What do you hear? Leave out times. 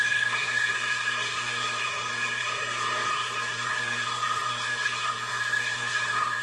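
Benchtop two-speed bandsaw with a 4 TPI ripping blade ripping lengthwise through a pine board, a steady whine from the blade in the wood over the motor hum.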